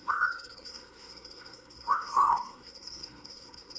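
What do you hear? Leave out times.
A dog whining.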